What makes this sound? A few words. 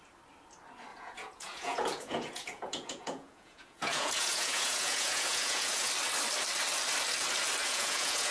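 bathtub faucet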